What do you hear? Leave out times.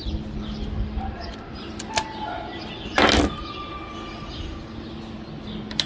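Plastic clicks and clatter of LEGO pieces being pried apart by hand as the side covers come off a brick-built Winchester 1887 model.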